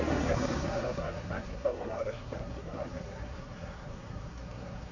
Taipei, Taiwan - Discharge
Discharge, Sony PCM D50